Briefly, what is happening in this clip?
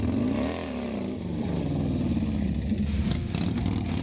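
Harley-Davidson V-twin motorcycle engine revving hard and accelerating along the street. Its pitch climbs and drops back several times as the throttle is opened and closed and it shifts gears.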